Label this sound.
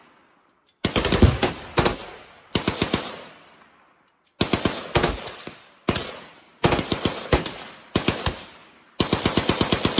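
machine gun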